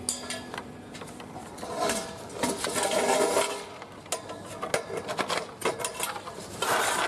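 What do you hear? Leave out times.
Aluminium mast tubes clinking, knocking and scraping as they are handled and one tube is slid into the sleeve of another.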